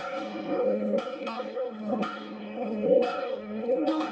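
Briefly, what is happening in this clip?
Two smaller church bells cast by the Marinelli foundry of Agnone, swung full-circle in a distesa, their clappers striking in a continuous, overlapping peal.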